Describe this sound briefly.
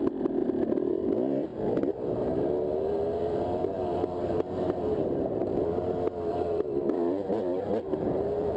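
Yamaha YZ250 single-cylinder two-stroke dirt bike engine under way, its pitch rising and falling again and again as the throttle is opened and closed.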